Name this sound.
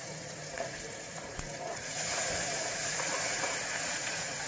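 frying onion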